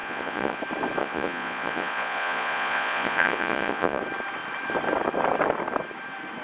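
Outdoor city background noise with a few faint steady high tones, broken by irregular knocks and scuffs from walking with a handheld camera, thickest about three-quarters of the way in.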